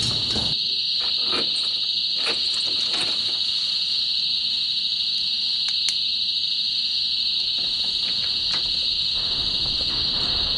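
A steady high-pitched drone with a few faint clicks and taps scattered through it.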